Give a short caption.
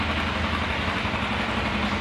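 John Deere G's two-cylinder engine idling steadily while the tractor is hitched to the pulling sled, waiting for its pull.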